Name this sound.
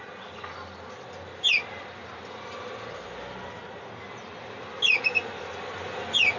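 canary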